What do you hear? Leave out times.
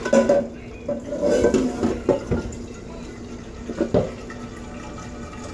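Kitchen tap running into a pot in a stainless-steel sink, with irregular knocks and clatter as the pot and a plastic cup are handled.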